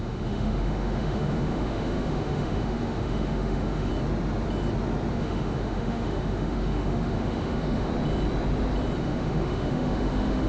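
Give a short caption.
International truck's diesel engine running at high idle while the low air warning buzzer beeps steadily in even, repeated beeps: the air brake system is still below about 60 psi as the compressor builds pressure from empty tanks.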